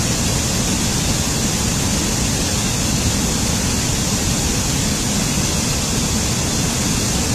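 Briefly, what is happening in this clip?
Rushing water of a rocky stream cascading over boulders and small falls, a steady rush.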